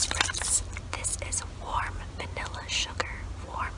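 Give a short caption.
Soft whispering over quick tapping and handling clicks from fingers on a small hand-held container.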